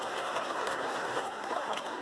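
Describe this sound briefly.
Audience applauding.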